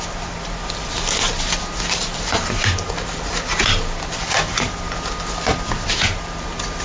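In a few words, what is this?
playing cards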